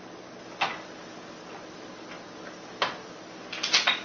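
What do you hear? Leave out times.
A spoon clinking and scraping against a glass jar and the mixing bowl while salted caramel is spooned out: a few separate sharp knocks.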